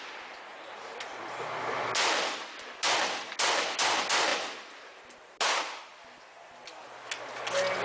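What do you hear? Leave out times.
Single gunshots from a Norinco CQ-A1 AR-15 carbine with a 10-inch barrel and from neighbouring lanes, about a dozen at uneven intervals.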